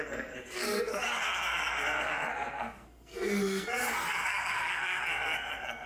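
A man letting out long, hoarse yells, three of them with short breaks between.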